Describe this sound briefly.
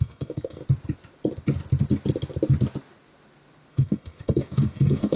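Typing on a computer keyboard.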